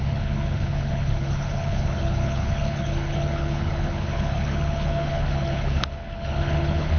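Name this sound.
feller buncher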